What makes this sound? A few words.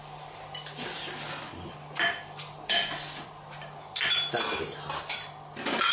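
dishes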